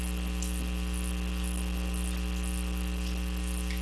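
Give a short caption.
Steady electrical mains hum in the recording: a low buzz with a stack of higher overtones. Over it come a few faint, soft rustles and clicks as a pink concha (Mexican sweet bread) is pulled apart by hand.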